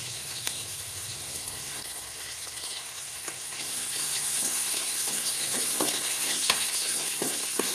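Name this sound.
frying onions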